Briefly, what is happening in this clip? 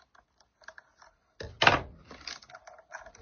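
Scissors cutting along the top of a foil bag, with light snipping and crinkling.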